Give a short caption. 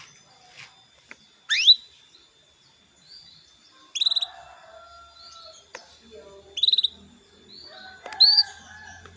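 Female canary calling.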